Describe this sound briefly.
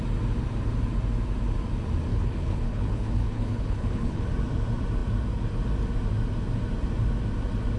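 Car driving on the highway, heard from inside the cabin: a steady low rumble of road and engine noise that holds even throughout.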